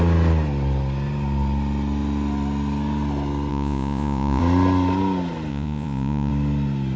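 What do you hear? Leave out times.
Can-Am Maverick X3 Max X RS Turbo RR side-by-side's turbocharged three-cylinder engine revving up and down under load as it climbs steep rock.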